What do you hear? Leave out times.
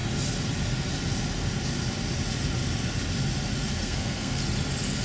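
Steady low rumble of vehicle noise with a hiss over it, even throughout, with no distinct knocks or calls.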